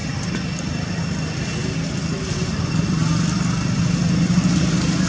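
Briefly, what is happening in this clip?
Low, steady engine hum that grows gradually louder, with faint steady high-pitched tones above it.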